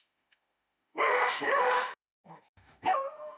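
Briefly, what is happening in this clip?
Beagle barking.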